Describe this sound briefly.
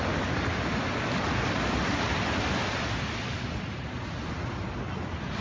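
Ocean waves washing onto the beach.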